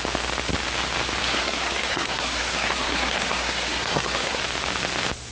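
Steady hiss with scattered clicks and pops from the worn soundtrack of an old TV recording. It cuts off suddenly about four and a half seconds in, leaving a fainter low hum.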